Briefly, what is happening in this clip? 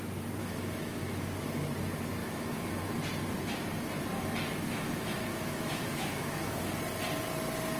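A machine running steadily with a low drone.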